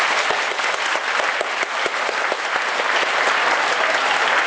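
Audience applause: many hands clapping together in a dense, even patter.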